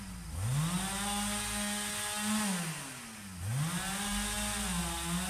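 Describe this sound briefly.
Husqvarna 395 two-stroke chainsaw cutting rubberwood logs.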